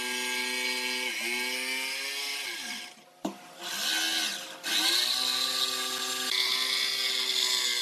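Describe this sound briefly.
DongCheng DMQ85 corded jigsaw cutting a curved line through a pine board: a steady motor whine with the blade rasping through the wood.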